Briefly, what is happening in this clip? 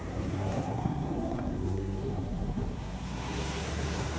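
Wind buffeting the microphone in gusts.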